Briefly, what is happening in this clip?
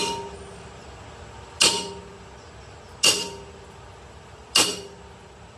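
Hammer blows on the rusty iron belt pulley of a vintage air compressor.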